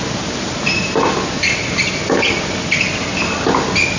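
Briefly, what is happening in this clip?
A tennis rally heard faintly through a television's speaker.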